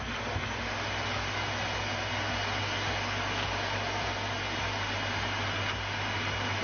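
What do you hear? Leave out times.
Numatic Henry canister vacuum cleaner running steadily.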